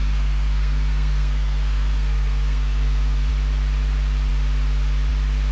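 Steady low electrical hum with a faint hiss under it: background noise of the recording setup, with no other sound.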